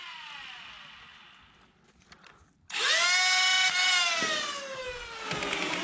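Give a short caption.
Flywheel foam blaster's motors winding down with a falling whine that fades almost away.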